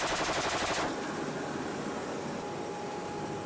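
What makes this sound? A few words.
machine gun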